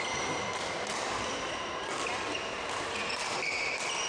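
Badminton rally: a shuttlecock struck by rackets about once a second, with shoes squeaking on the court floor between shots.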